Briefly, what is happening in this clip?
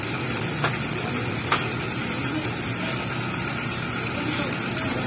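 Food frying in a large pan on a gas stove, a steady sizzle over a low rumble.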